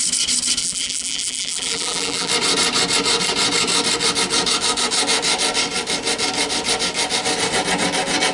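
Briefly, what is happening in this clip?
Hand file and sandpaper rubbing on metal knife parts: quick back-and-forth scraping strokes, removing rust and smoothing the steel.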